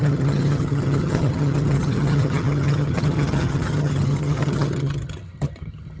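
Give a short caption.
Steady low rumble of a vehicle's engine with a rushing noise, as it travels under way.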